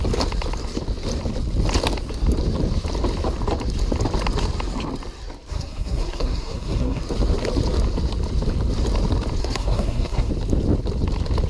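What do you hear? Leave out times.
Mountain bike descending a dirt race trail at speed. Wind buffets the microphone, and the tyres roll over dirt and rocks while the bike rattles and knocks over bumps.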